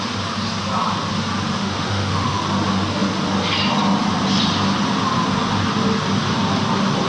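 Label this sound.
ride ambience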